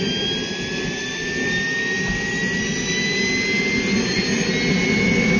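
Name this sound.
jet turbine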